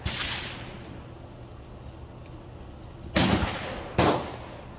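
Three gunshots on a shooting range, each a sharp crack with a short echoing tail: a lighter one about a quarter second in, then two louder ones less than a second apart around three and a half and four seconds in.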